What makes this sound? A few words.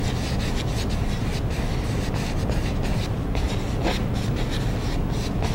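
paintbrush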